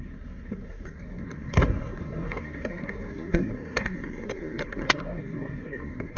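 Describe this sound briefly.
A fire engine's diesel engine running with a steady low hum.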